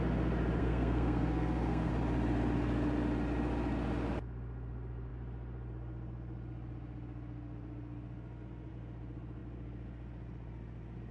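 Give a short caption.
Farm machinery engines running steadily: a loader at the silage pit and a tractor-driven vertical TMR mixer wagon. The sound comes in several clips joined by abrupt cuts, and the last part is noticeably quieter.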